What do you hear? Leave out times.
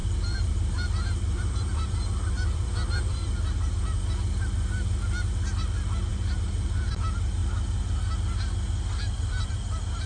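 A large flock of Canada geese honking continuously, many overlapping short calls, over a steady low rumble.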